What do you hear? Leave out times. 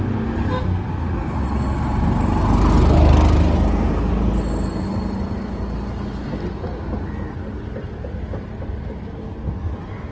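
Road traffic.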